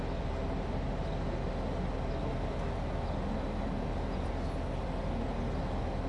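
Railway station platform ambience: a steady low machine hum under an even rushing background, with no distinct events.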